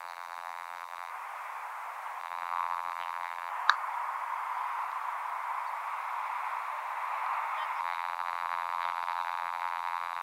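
A single sharp knock about four seconds in, over a steady background hiss.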